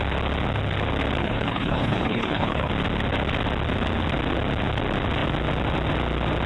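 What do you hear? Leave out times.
Kawasaki Brute Force 750 ATV's V-twin engine with a Muzzy aftermarket exhaust running steadily under load, heard close up from the machine's front rack, as it rides a rough forest trail.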